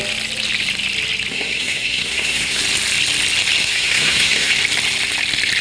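Hot oil in a wok sizzling and spitting around a whole chicken being deep-fried, with the heat just turned off. It is a steady, high hiss that grows a little louder toward the end as the chicken is turned and lifted with tongs.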